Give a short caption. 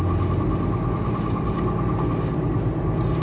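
Truck cab interior while driving: a steady low engine and road rumble.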